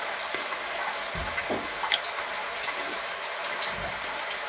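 Minced meat cooking in a stainless steel pot on an electric hot plate: a steady sizzling, bubbling hiss with scattered small pops and ticks.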